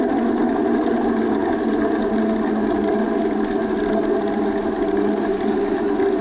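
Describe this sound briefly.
Steady muffled rolling rumble of a bicycle riding over brick paving, picked up by a bike-mounted SJ4000 action camera.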